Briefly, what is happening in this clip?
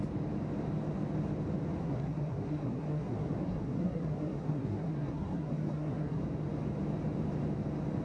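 Airbus A319 jet engines running while taxiing, heard from inside the cabin near the front.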